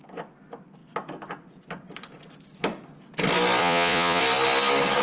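A few light clicks and taps of hand tools on metal, then about three and a half seconds in a handheld power tool starts and runs steadily, loud, spinning loose a bolt on the lower control arm guard.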